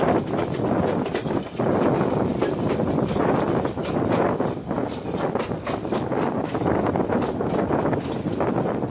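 Running noise of a moving passenger train heard from a coach window: the wheels clatter with many irregular clicks as they cross rail joints and station pointwork, over a steady rush of air.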